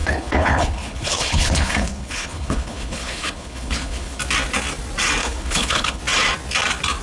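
Paper rustling and crinkling as a printed sheet is picked up and handled. Then small metal scissors cut into it in short, irregular snips, with thin textured paper crackling against it.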